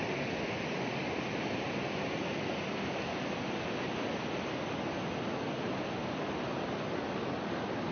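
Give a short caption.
River rapids and a waterfall, a steady, even rushing of water.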